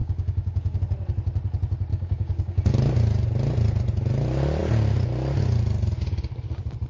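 Honda Supra X motorcycle's single-cylinder four-stroke engine idling with a steady pulse at the exhaust. A little over two and a half seconds in it is revved for about three seconds, the pitch rising and then falling, before it settles back to idle.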